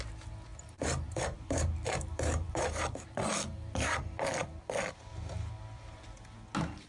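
Wooden stirrer scraping dry spice powder around a clay pan, about a dozen quick rasping strokes, roughly three a second, then a pause and one more stroke near the end: the powder being dry-roasted.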